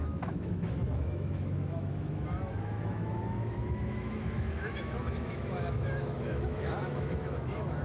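Outdoor traffic ambience: a steady low rumble of vehicle engines, with one engine rising in pitch around the middle, under indistinct voices.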